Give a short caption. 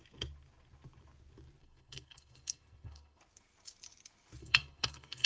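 Small metal clicks and taps from a brass disc-detainer lock cylinder and its knurled tailpiece being handled and turned with a pin tool, with rubbing of fingers on the parts.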